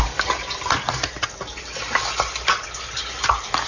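Plastic snap-on lid of a Tajín seasoning tub being handled and pried open: a few irregular sharp clicks and taps.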